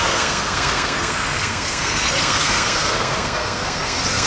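Several brushless-electric 1/10 modified touring cars running at speed on a track: a steady wash of electric motor whine and tyre noise, with faint whines rising and falling as cars pass.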